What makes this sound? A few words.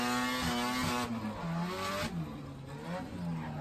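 drift car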